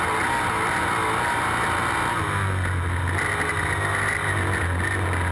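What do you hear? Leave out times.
Sprint car engine at racing speed, heard from inside the open cockpit: a loud, unbroken engine note mixed with wind noise.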